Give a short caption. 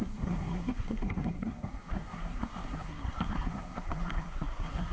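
Wind buffeting a helmet-mounted camera on a fast downhill mountain-bike run, with the bike's tyres and frame rattling and knocking over a rough dirt trail.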